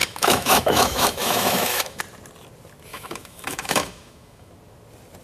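Cordless drill driving a 7mm bolt into the firewall for about two and a half seconds, then a few lighter clicks as the wiring is handled.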